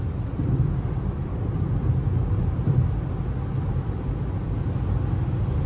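Steady road and engine rumble heard inside the cabin of a Citroën C3 1.0 cruising at highway speed, with tyre hiss from the wet asphalt.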